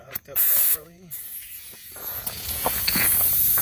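Air-powered pneumatic grease gun triggered briefly: a short, loud hiss of compressed air lasting under half a second, about half a second in.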